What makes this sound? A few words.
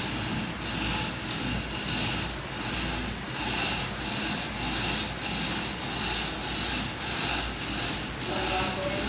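scraping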